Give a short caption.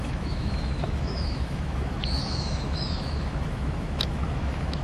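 A bird chirping in short calls, about seven of them, some falling in pitch, over a steady low rumble of wind on the microphone.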